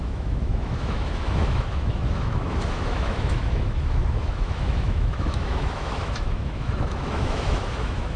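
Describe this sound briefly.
Wind buffeting the microphone on a sailing yacht under way in a fresh breeze.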